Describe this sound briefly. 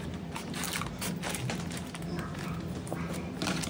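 Baking paper crinkling and rustling faintly in irregular bursts as a sponge cake roll is rolled up inside it.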